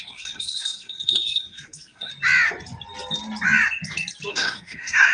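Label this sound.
animal call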